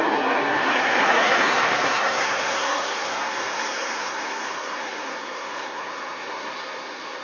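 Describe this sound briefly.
A road vehicle passing.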